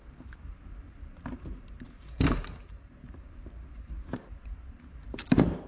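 Handling noise from wiring work: scattered small clicks and rustles of wires and hand tools, with two louder short noisy sounds about two and a half and five and a half seconds in.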